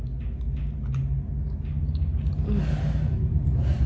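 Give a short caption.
A woman chewing a mouthful of food.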